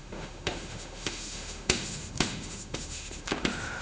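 Chalk on a blackboard as words are written: a series of short, sharp taps and scrapes, irregularly spaced.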